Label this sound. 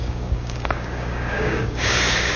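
computer clicks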